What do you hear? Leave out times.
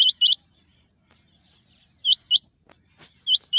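Rain quail calling: three bursts of sharp, high double notes, 'whit-whit'. A faint low rumble and a few faint clicks lie beneath.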